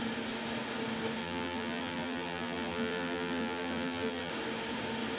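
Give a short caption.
A steady machine hum with a faint whine runs underneath. A handful of short crisp crackles and taps come from a cleaver cutting through the crispy skin of a roast Peking duck and meeting the wooden board.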